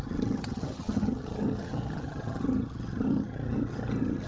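Dirt bike engine running low and steady, with short low surges roughly once a second.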